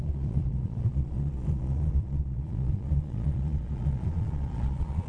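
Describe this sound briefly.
Car driving at steady speed.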